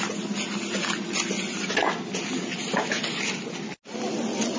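A few scattered sharp clicks and knocks, the loudest about two seconds in, over a low steady background hum. The sound cuts out for an instant near the end.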